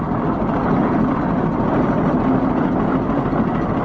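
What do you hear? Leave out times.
1914 Avery 25-50 tractor's engine running steadily.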